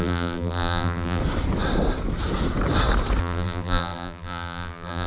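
Wind buffeting the camera microphone, with a soft rhythmic sound about twice a second over it; it eases off about four seconds in.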